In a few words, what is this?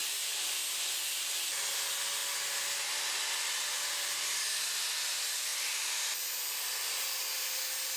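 file, angle grinder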